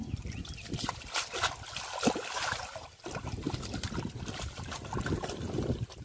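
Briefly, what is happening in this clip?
Shallow muddy water splashing and sloshing as hands grope through it and grab a catfish, with irregular sharper splashes.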